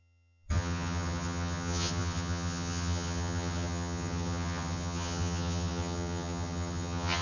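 Steady high-pitched insect chorus over a low rumbling outdoor background. It starts about half a second in after a moment of dead silence, and a few faint brief ticks come through it.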